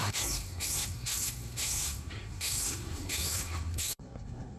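Aerosol spray-paint can spraying the wire frame of a coffee table in about seven short hissing bursts, each under half a second, cutting off suddenly near the end.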